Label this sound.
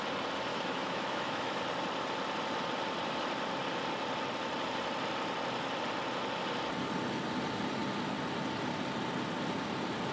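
siren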